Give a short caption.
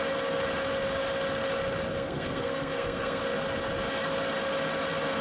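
A vertical ring-die wood pellet mill running steadily under load, pressing out pellets, with a constant mechanical noise and a steady hum.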